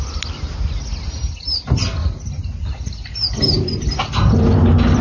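Small birds chirp a few short times over a low rumble. About four seconds in, a louder low hum with a steady pitch comes in and becomes the loudest sound.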